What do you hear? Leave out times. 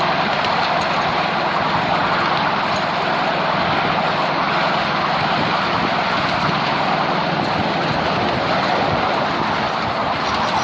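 7¼-inch gauge miniature railway train running steadily, heard from a riding car: a constant rolling noise of the wheels on the rails and the train's drive, with no clear beat.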